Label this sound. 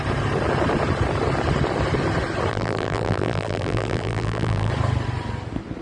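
vehicle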